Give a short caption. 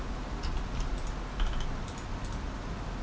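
Computer keyboard keystrokes and mouse button clicks, short and irregularly spaced, a few at a time, over a faint low hum.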